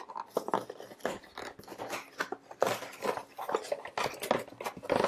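Cardboard packaging being handled and opened: irregular rustling, scraping and light knocks as the accessory box is slid out and its lid lifted.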